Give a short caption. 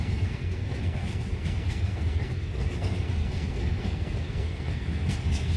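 Loaded container freight wagons rolling steadily past at close range: a continuous low rumble of steel wheels on rail, with light clicking of the wheels over the rail joints.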